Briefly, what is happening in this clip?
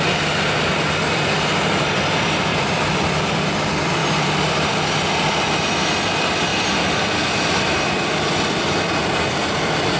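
Airbus A319 jet airliner taxiing with its twin jet engines at low power: a steady engine whine over a rushing hiss, with a low hum underneath.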